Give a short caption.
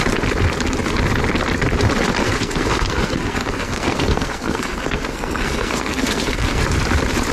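Mountain bike rolling down a wet, rocky singletrack: a continuous rattle and crunch of tyres and frame over stones, with many small knocks.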